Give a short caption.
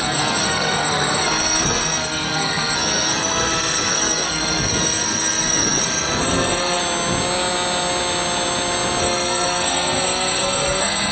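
Electric motor and propeller of a Hubsan Spyhawk model plane whining in flight, heard through the onboard camera's microphone with wind rushing past. The pitch drops and rises several times as the motor speed changes.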